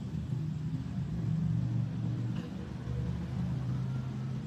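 Motorcycle engine running at idle, steady and low-pitched, swelling slightly about two seconds in.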